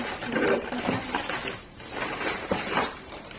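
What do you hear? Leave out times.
Rustling and handling of packaging as the next parcel is reached for and moved about, with a few brief low vocal sounds.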